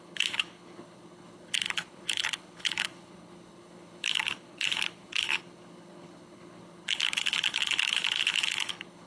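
Typing on a Geonworks Frog mechanical keyboard with TTC Wind linear switches, their stems lubed with Krytox 205g0, mounted on an aluminium plate. Three groups of three separate keystrokes about half a second apart, then a fast run of typing lasting about two seconds near the end.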